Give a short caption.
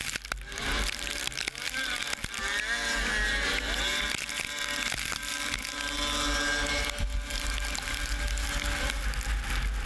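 Racing snowmobile engine running hard, its pitch rising and falling repeatedly with the throttle, heard from the sled itself with heavy wind buffeting the microphone.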